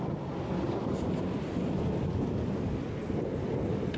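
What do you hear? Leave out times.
Steady rain falling on the street.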